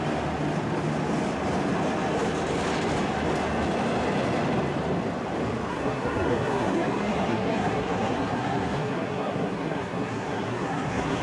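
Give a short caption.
Freight train of autorack cars passing close by: steel wheels rolling on the rails, loud and steady, with occasional clacks.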